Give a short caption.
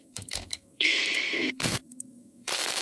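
Short percussion click samples auditioned one after another from a sample browser.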